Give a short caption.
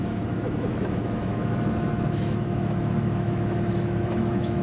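Motor vehicle driving at a steady speed.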